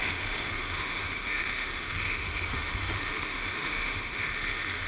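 Steady wind rush on the microphone over the roll of freebord wheels on asphalt during a fast downhill run, with a hiss that swells and fades every second or so.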